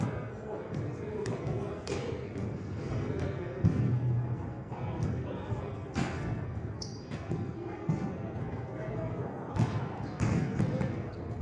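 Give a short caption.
Basketballs bouncing on a hardwood gym floor, irregular thuds echoing in a large gymnasium, over background voices.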